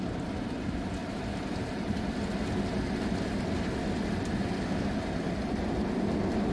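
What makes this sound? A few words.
rain on car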